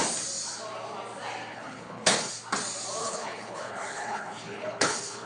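Boxing gloves smacking against focus mitts: five sharp hits, in two quick pairs and then a single one.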